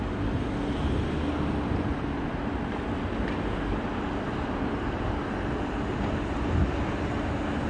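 Steady outdoor city ambience on an elevated light-rail platform: a continuous low rumble of traffic and rail noise with a faint steady hum.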